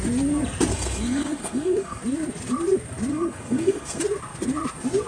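A bird calling a series of short, low hoots, about two a second, each rising and then falling in pitch. A couple of sharp clicks come right at the start.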